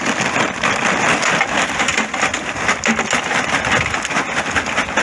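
Lump charcoal tumbling out of a paper sack into a metal grill tray: a dense, irregular run of small clatters and clicks as the pieces land on each other.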